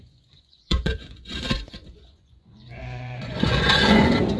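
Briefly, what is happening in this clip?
Livestock bleating: about four long, wavering calls spread through.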